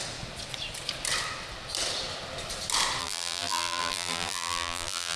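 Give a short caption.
Pickleball paddles striking a plastic ball in a rally.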